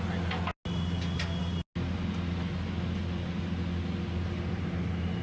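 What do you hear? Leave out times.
Loud, steady low mechanical hum of a restaurant kitchen, like an exhaust fan or gas burner at the griddle, with voices talking underneath.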